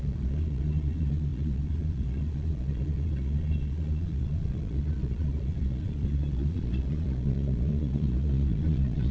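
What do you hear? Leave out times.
Freight train cars rolling past a railroad crossing, a steady low rumble heard from inside a car's cabin.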